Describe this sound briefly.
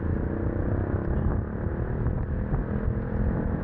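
Motorcycle engine running under way.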